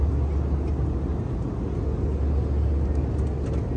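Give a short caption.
Airbus A320 cabin noise in flight.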